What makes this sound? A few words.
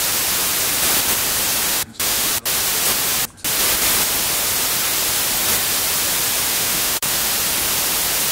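static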